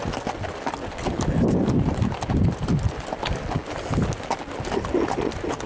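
Horses walking on a sandy trail, hooves clopping in an uneven rhythm.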